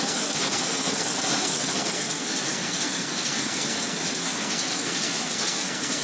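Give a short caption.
Sheet-fed offset printing press running, a steady mechanical din with rapid clatter.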